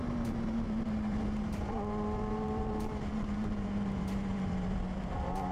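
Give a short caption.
Suzuki GSX-R sportbike engine idling.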